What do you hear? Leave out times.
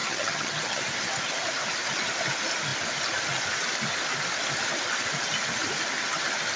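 Small rocky stream spilling over boulders in a short cascade: a steady, even rush of running water.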